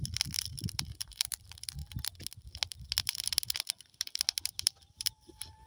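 Burning heap of dry grass crackling and rustling as a stick pokes it. The crackles are dense at first and thin out in the second half. A short steady tone sounds for about a second a little past five seconds in.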